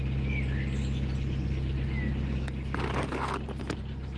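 Narrowboat engine running steadily under way, a low even hum. A brief rustle comes about three seconds in.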